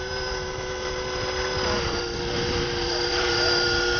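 Electric Blade 330X radio-controlled helicopter flying, with a steady whine from its motor and rotors. The whine drops slightly in pitch about two seconds in and grows louder as the helicopter comes closer.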